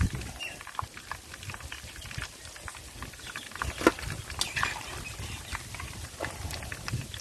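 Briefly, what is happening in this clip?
Chicken kebabs sizzling in a pan of hot frying oil.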